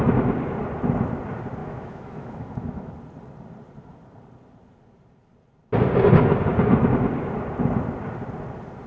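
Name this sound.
thunder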